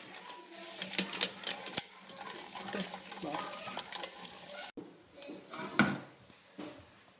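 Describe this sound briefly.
Water running and splashing, with metal pots, bowls and utensils clinking.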